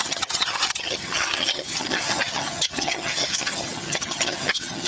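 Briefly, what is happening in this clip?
Close-miked eating: steady chewing and lip smacking, a dense run of small crackling clicks, with fingers picking apart charcoal-grilled fish.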